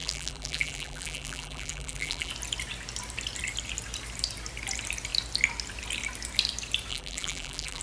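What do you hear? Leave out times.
Water trickling and dripping steadily in a small garden statue fountain, the Sunnydaze Relaxed Buddha fountain with its submersible pump, with a steady low hum underneath.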